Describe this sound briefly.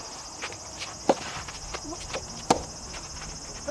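Soft tennis rally.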